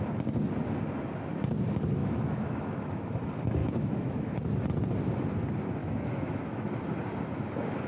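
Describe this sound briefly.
Kerala temple-festival fireworks (vedikettu) going off in a continuous rapid barrage. Heavy bangs and sharp cracks overlap with hardly a pause, as aerial shells burst overhead and charges go off at ground level.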